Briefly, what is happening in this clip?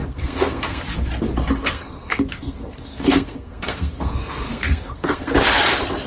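Blue painter's tape being pulled off the roll and pressed and rubbed down along the back of a wooden canvas frame: a few short tearing, rubbing bursts with light handling knocks between them.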